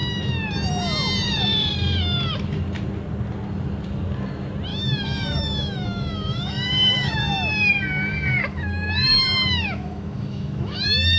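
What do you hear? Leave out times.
A litter of five kittens meowing over and over, short high-pitched calls that rise and fall in pitch, often several overlapping: hungry kittens calling for their mother to come and feed them. A faint steady hum runs underneath.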